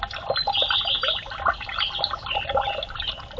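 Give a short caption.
Water splashing and dripping, a dense, even patter of small splashes with a few brief sharper bursts.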